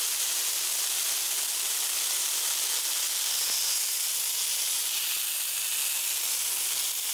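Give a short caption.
Pork chops searing in hot oil in a nonstick frying pan: a steady sizzle.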